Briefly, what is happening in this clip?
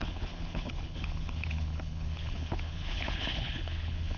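Personal watercraft engine running steadily at speed, with wind buffeting the microphone and spray and sharp slaps of the hull on the water.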